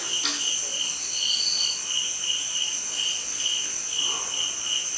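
A cricket chirping steadily, about three chirps a second, with faint strokes of a marker on a whiteboard.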